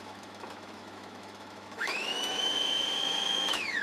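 Electric food processor motor running for a little under two seconds, starting about halfway in. Its whine climbs quickly to a steady pitch and winds down as it is switched off, as it blends raw seafood to a smooth purée.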